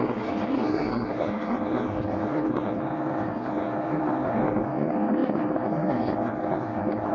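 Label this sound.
jet aircraft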